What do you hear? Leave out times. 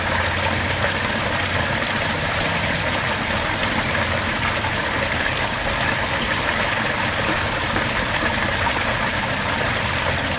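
Steady rush of water from a small pond waterfall spilling over rocks.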